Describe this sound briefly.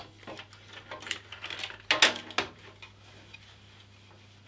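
Corsair H150i PRO radiator with its fans being fitted into a metal PC case: irregular clattering knocks, clicks and scrapes of metal and plastic, over a steady low hum.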